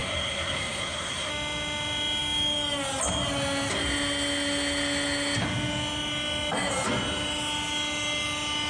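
Gross Genius 1/40 hydraulic briquette press pressing pine planer shavings: a steady pump-and-motor hum. Its pitch sags twice as it comes under load on a pressing stroke, and a handful of sharp knocks come as briquettes are compacted and pushed out.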